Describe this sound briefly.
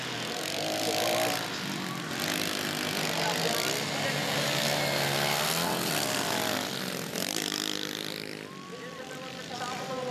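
Several 110cc four-stroke youth dirt bikes with automatic clutches racing round a motocross track. Their engines rev up and fall back again and again as the riders accelerate, shift and roll off over the jumps.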